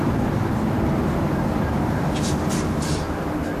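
A whiteboard marker writing: a few short, high scratchy strokes a little past halfway. Under it runs a steady low background rumble.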